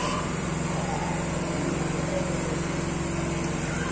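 A steady mechanical hum with an even hiss, constant throughout.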